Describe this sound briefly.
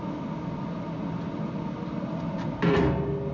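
Parts of a pellet smoker grill being put back into the grill: a handful of separate clanks and knocks.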